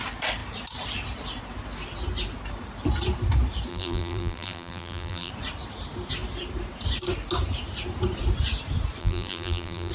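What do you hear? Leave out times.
Taper tap being turned by hand in a tap wrench to cut a thread in a stainless steel disc: irregular crackling clicks and short high squeaks. The crackling comes as the tap is turned backwards and the chips break off.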